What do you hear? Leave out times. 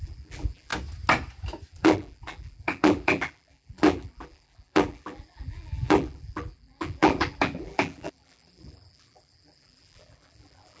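A long-handled chisel chopping into a dry, tough timber beam to cut a joint by hand.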